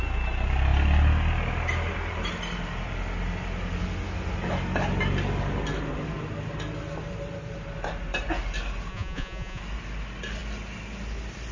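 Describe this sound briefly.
Food sizzling in a wok as it is stir-fried, over a steady low rumble.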